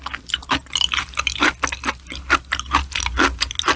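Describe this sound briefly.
Close-miked wet chewing and lip-smacking of soft raw liver, many quick sticky clicks and squelches in irregular flurries.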